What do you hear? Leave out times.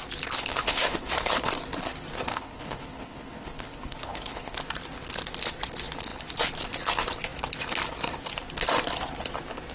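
Foil wrappers of trading-card packs crinkling and tearing as they are handled and opened by hand. The crackles come in irregular clusters with short quieter gaps between them.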